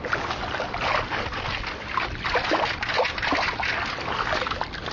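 Perforated stainless-steel sand scoop being worked in shallow seawater over wet sand: irregular sloshing and splashing, with water trickling out through the scoop's holes.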